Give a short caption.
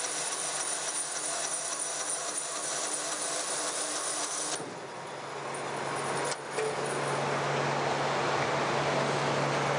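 Forrest Model 204 bandsaw, with a one-inch 3-tooth-per-inch hook-tooth blade running at 3,000 feet per minute, cutting through a roll of polypropylene film wound on a hard cardboard core.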